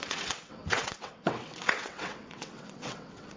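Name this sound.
slime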